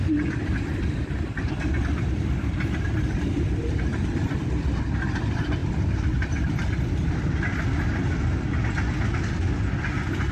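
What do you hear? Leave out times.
Freight cars of a passing train rolling along the track at a steady speed: a continuous low rumble of steel wheels on rail, with scattered faint clicks.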